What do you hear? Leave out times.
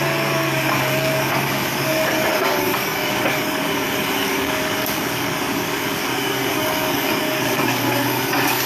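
Hitachi hydraulic excavator's diesel engine running steadily, with irregular clanks and knocks as it tracks forward over rough ground.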